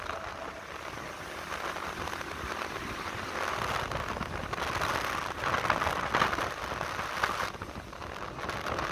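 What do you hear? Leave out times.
Wind buffeting the microphone on a moving motorcycle, a gusty rumble and hiss with road noise.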